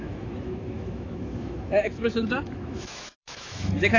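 Steady low outdoor background rumble with a few spoken words about two seconds in, then a short burst of hiss broken by a brief dropout at an edit cut.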